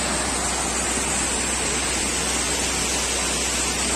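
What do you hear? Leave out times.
Steady rush of water spilling over a small concrete weir and running through a rocky stream.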